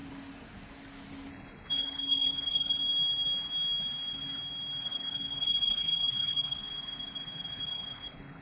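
Isuzu 700P truck's diesel engine running with a steady low hum to power its truck-mounted crane as the boom is raised. A steady high-pitched tone starts abruptly about one and a half seconds in and cuts off sharply about six seconds later.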